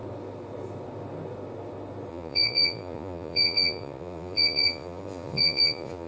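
Freund EZ-200 water activity meter sounding its end-of-measurement alert: short high double beeps, one pair about once a second, four pairs starting about two seconds in, signalling that the measurement has completed. A faint steady hum runs underneath.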